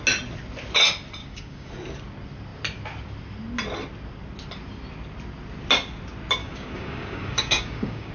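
Metal spoons and forks clinking and scraping against ceramic plates and bowls as several people eat, in irregular sharp clinks, the loudest about half a second in and around five and a half seconds in.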